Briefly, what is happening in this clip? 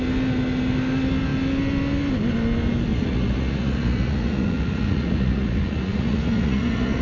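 BMW S1000R inline-four motorcycle engine under way, its pitch rising and falling with the throttle and stepping abruptly down or up at a few gear changes, under a steady rush of wind and road noise on the camera's microphone.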